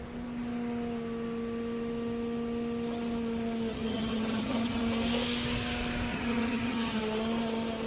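Ego battery-powered push mower running as it is pushed through grass: a steady motor-and-blade hum with a higher overtone. The pitch dips briefly near the end, and a short rise in hiss comes about two-thirds through.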